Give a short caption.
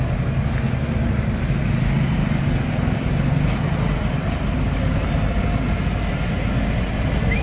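A vehicle engine idling.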